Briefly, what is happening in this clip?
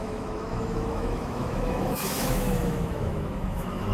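Diesel city bus pulling away and driving past, its engine running with a rising and falling pitch.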